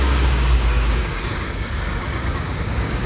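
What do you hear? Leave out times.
City street noise.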